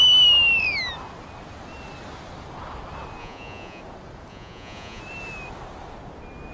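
Female snowy owl giving a begging call: one loud, high, drawn-out call lasting about a second and a half that drops in pitch at the end. Faint short high calls repeat after it.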